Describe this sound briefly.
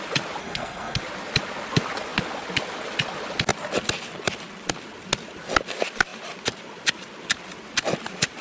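Knife chopping on a wooden board.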